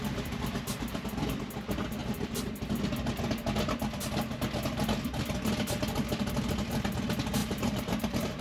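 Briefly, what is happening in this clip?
A 540 cubic-inch big-block Chevy V8 stroker running steadily through a true dual 3-inch exhaust with Borla XR-1 mufflers, heard close to the exhaust at the rear of the truck.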